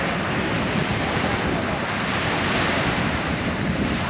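Small waves washing onto a sandy beach, with wind on the microphone: a steady rush of noise.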